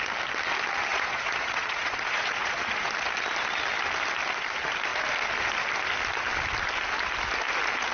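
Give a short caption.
A large audience applauding steadily after a concert piece.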